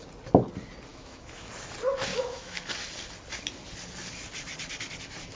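Meal-table sounds: one sharp knock about half a second in, a brief vocal sound near the middle, then light clicks and rubbing of cutlery on plates.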